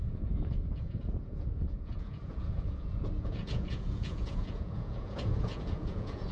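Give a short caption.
Miniature railway carriage running along its track, heard from on board: a steady low rumble with irregular clicks from the wheels on the rails.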